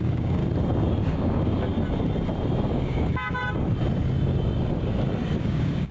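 Motorcycle engines running in a large group of riders, a steady loud rumble, with a short horn toot about three and a half seconds in.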